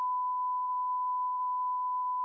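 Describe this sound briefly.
Continuous 1 kHz sine-wave test tone, one steady pure pitch: the reference line-up tone that accompanies a broadcast test card.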